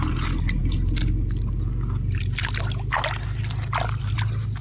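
A hand sloshing and churning through a shallow muddy puddle: irregular wet splashes and squelches, the loudest just after three seconds in, over a steady low hum.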